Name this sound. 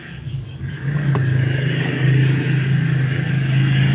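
engine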